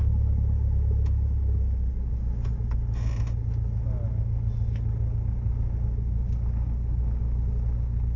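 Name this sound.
airplane engine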